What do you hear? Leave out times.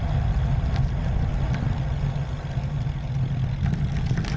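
Steady low rumble and hum of riding a bicycle on a road: wind and road noise on a mounted camera's microphone.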